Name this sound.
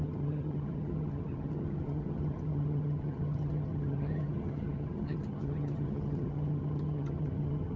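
airliner engine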